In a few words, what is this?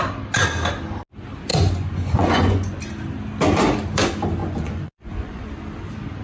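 pressure cooker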